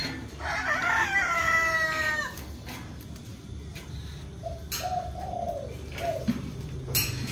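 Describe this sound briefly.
A rooster crowing.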